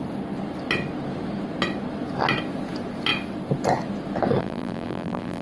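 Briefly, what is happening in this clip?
A toddler's metal fork clicking against his plate as he stabs at the food on it: about eight sharp, irregular clicks.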